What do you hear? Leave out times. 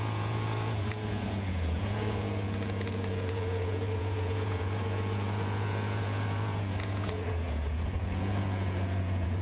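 1972 BMW R75/5's air-cooled boxer twin running hard at racing speed, heard from onboard with wind noise. Its pitch rises and falls through the corners.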